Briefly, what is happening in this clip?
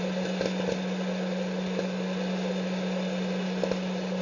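Hot-air popcorn maker running with a steady fan-motor hum.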